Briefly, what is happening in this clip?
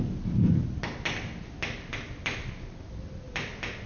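Chalk striking and scratching on a chalkboard in two groups of short, sharp strokes, with dull low thuds before and after them.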